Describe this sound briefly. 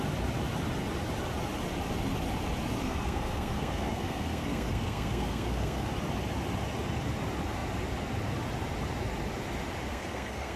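Steady rain falling on leafy trees and corrugated-metal roofs, an even hiss with no let-up.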